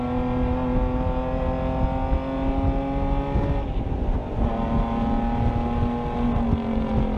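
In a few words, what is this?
car engine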